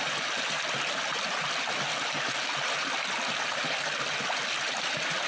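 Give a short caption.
Shallow rocky stream rushing and splashing over boulders in a small cascade: a steady, even water noise.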